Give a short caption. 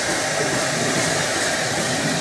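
Southern Railway Q class 0-6-0 steam locomotive No. 30541 moving slowly along the track, a steady, even sound with no distinct exhaust beats.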